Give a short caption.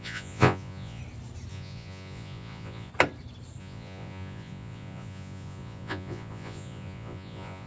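Sharp metallic clicks of a hand tool and drum-brake parts being handled during brake reassembly.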